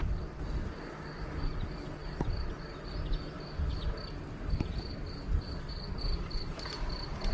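A cricket chirping in an even pulsed rhythm, about four chirps a second, starting about half a second in and stopping shortly before the end. Underneath runs a steady low rumble of wind and tyres from the moving bicycle.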